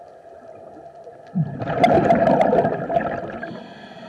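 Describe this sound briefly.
A scuba diver breathing through a regulator underwater.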